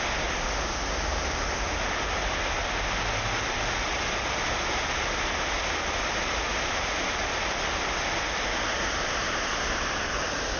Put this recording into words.
fountain in Parc Ed Klein, (Olympus LS5, Primo EM172)